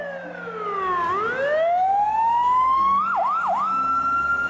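Fire engine siren wailing: a slow falling sweep, then a rise, two quick dips about three and a half seconds in, and a high steady tone held near the end.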